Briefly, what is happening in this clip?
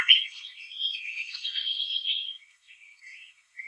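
Birdsong: scattered high chirps.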